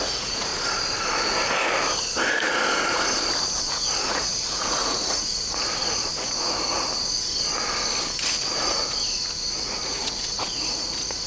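Steady high-pitched drone of field insects, with a couple of soft rustles about one and a half and two and a half seconds in.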